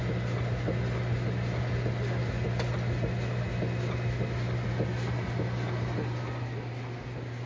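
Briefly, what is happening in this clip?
Band organ's electric blower running with a steady hum, supplying wind to the organ.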